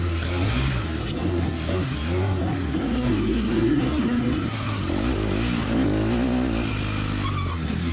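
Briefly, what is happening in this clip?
Dirt bike engine heard on board, revving up and down without pause as the throttle is worked through a race section.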